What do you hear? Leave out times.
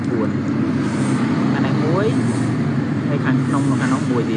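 A voice heard in short phrases over a steady low hum.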